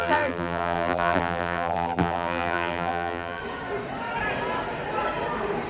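Shouting voices of hurlers and sideline mentors calling during open play, with a single sharp knock about two seconds in.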